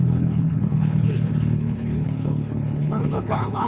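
A steady low engine hum, unchanging throughout, with a man's voice coming in near the end.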